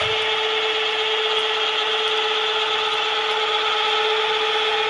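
Tailstock of a Union BFT125/5 horizontal boring machine traversing along its bed on rapid traverse. It makes a steady machine whine that starts abruptly just after the beginning.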